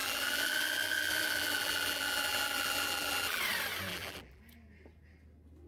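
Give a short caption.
Electric drill with a hole saw boring into a thick hardwood plank.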